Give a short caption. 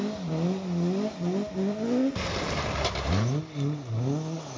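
Mk2 Ford Escort rally cars driven hard on gravel, engines revving with the pitch climbing and dropping sharply at each gear change and lift, in several separate passes.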